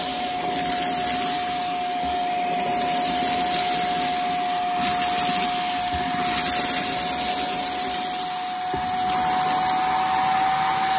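Shark vacuum cleaner running with its upholstery tool, sucking up small dry debris: a steady whine over the rush of air, with a few louder bursts. Near the end the whine starts to fall as the motor winds down.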